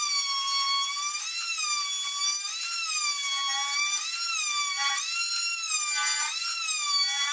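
Oscillating multitool with a plunge-cut blade cutting the excess off glued wooden strips: a loud, high-pitched whine whose pitch dips and recovers about once a second.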